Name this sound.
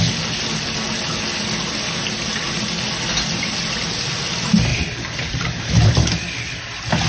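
ice cubes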